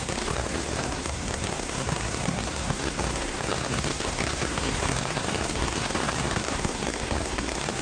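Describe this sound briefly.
VHS tape playback noise: a steady hiss with fine crackle, and a faint low hum underneath.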